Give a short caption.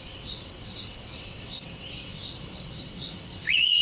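Olive thrush singing.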